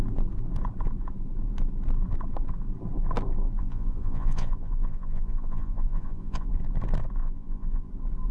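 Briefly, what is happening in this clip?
Steady low rumble of small wheels rolling over a concrete sidewalk, with frequent sharp clicks and knocks throughout.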